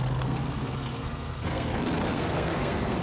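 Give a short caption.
Chemical fertilizer plant explosion heard on news footage: a steady low hum.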